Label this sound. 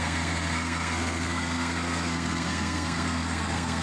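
tractor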